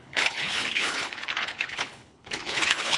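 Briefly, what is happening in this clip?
Cardboard and paper packaging of a new laptop box being opened by hand, with rustling and tearing noises in three bursts.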